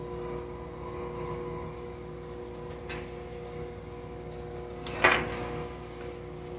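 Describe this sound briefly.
Steady hum of an aquarium air pump and the bubbles it drives, holding a couple of steady tones.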